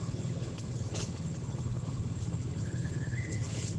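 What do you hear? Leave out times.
Steady low engine-like hum, as of a vehicle running nearby, under outdoor ambience. A faint high trilling tone comes and goes.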